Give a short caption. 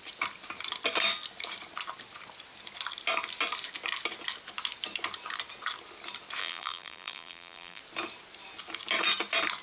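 A basenji eating from a stainless-steel bowl set in a wire stand: irregular clinks and rattles of the metal bowl as she works at her food.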